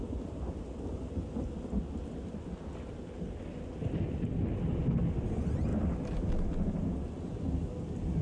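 Loud, low rumbling noise with a thinner hiss above it, swelling a little past the middle.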